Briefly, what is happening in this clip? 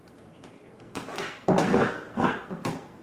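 Pembroke Welsh Corgi puppy making a series of short, sudden dog sounds while play-wrestling.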